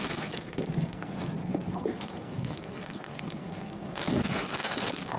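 Plastic bread bag crinkling and rustling as it is handled, with scattered crackles and a louder rustle about four seconds in.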